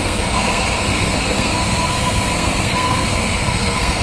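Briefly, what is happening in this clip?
A continuous steady drone of heavy construction-site truck and plant engines running.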